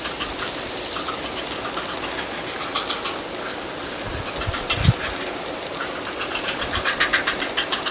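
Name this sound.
heron chick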